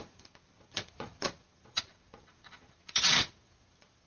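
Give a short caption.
Socket wrench with an extension turning steel case bolts into the aluminium case of a VW 09G automatic transmission: scattered metal clicks and short ratcheting rattles with quiet gaps between.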